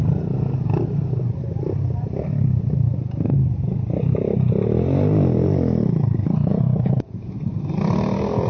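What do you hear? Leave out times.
Several small dirt-bike engines running in low gear, their pitches rising and falling against one another as the bikes work down a steep slope.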